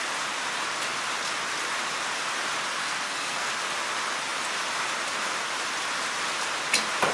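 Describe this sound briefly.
Heavy rain falling steadily.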